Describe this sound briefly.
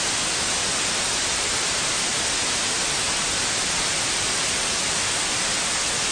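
Loud, steady static hiss with no other sound in it and no change in level or character.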